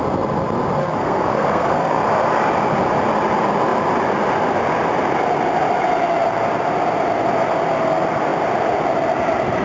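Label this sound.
fireworks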